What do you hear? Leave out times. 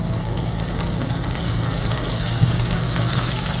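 Red curry paste frying in oil in a pan, sizzling steadily as it is stirred.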